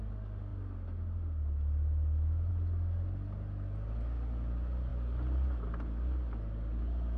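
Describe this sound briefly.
Off-road vehicle's engine running with a steady low drone while crawling along a rocky dirt trail.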